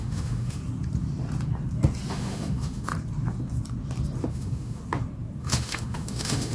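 Paper memo pads being handled and set down on a bedsheet: scattered light taps and paper rustles, with a denser rustle about five and a half to six and a half seconds in, over a low steady hum.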